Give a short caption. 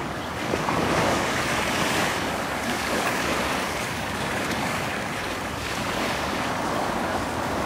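Gentle sea waves washing in and lapping against a rocky shore.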